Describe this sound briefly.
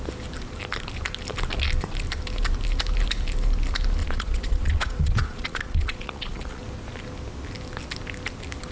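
Russian Blue cat eating wet canned cat food off a hard tabletop close to the microphone: a continual run of wet smacking, licking and chewing clicks.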